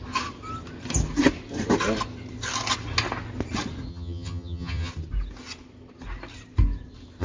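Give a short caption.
Rubbing, light clinks and scattered knocks of hands working on a tire as grease is smeared onto the bead, over a faint steady hum.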